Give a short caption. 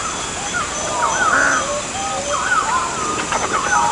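A chorus of many birds calling over one another, short arched and looping calls that overlap, with a faint steady high-pitched hum underneath.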